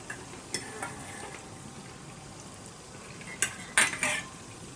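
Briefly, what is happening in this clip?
A fork clinking and scraping against a dish while someone eats.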